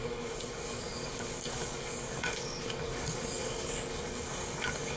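Metal forks clinking against a glass baking dish a few times, the sharpest click about two and a half seconds in and another near the end, over a steady faint hum.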